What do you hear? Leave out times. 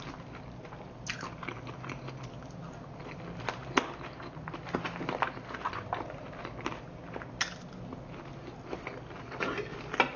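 Close-miked eating sounds: bites and chewing of a fried fish taco and carne asada fries, with frequent short, irregular crunches and wet clicks.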